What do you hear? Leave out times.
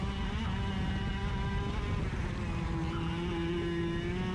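IAME KA100 100cc two-stroke kart engine at race pace, heard onboard.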